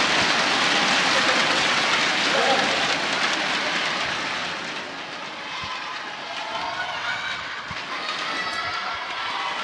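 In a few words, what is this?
crowd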